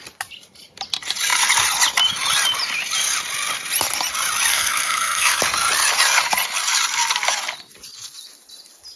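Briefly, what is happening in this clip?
Small electric RC crawler truck whirring in stop-and-start stretches as its motor and gears drive it along a bark-covered fallen trunk, with small clicks and crackles of its tyres on the bark. There are three longer runs with pauses between.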